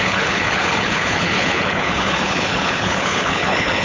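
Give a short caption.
Small handheld blowtorch burning with a steady hiss as its flame is played over window tint film on car glass to heat it.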